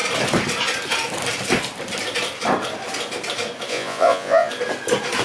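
Shiba Inu puppies playing: scattered clicks and knocks of paws and claws on a hard floor, and two short high yips about four seconds in.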